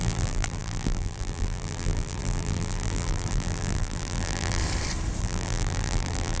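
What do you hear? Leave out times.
Motorcycle engine running under way at road speed, its pitch rising and falling with the throttle, under a heavy rush of wind and road noise.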